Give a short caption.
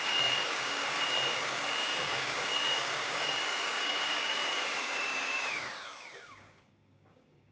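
Electric hand mixer running, its beaters whisking eggs and sugar in a glass bowl until foamy.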